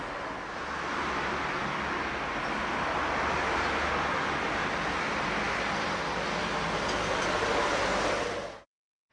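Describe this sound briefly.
Steady rumbling and rattling of a moving vehicle.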